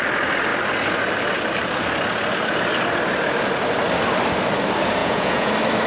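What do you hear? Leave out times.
Military column of Land Rover Defender off-roaders and heavy army trucks driving slowly past, a steady mix of engines running close by.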